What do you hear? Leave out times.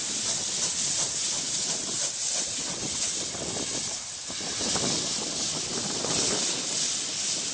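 Steam tank locomotive hissing steam as it moves off, the sound slowly fading as it draws away.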